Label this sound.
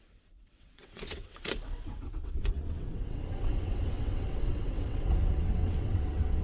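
car engine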